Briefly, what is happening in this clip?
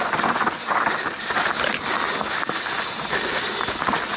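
Mountain bike riding fast down a dirt and rock singletrack: a continuous rattling rush of knobby tyres over dirt and stones, with clatter from the bike and many small clicks and knocks.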